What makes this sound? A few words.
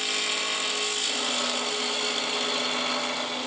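wood lathe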